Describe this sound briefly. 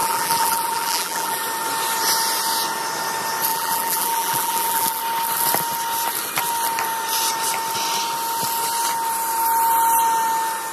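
Vacuum cleaner running steadily with a constant whistle, its hose nozzle sucking loose rust and dirt out of a rotten van sill cavity.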